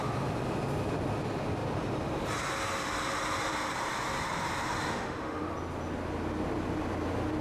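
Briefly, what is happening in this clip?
SEPTA Broad Street Line subway train (Kawasaki B-IV cars) pulling into the station and braking to a stop, with a loud, continuous rumble of wheels on rail.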